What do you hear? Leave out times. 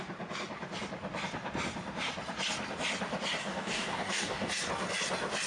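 Steam locomotive working a passenger train.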